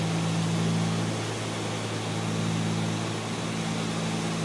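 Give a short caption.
Cessna 310's twin six-cylinder piston engines and propellers droning steadily, heard inside the cabin with airflow noise, on final approach to land.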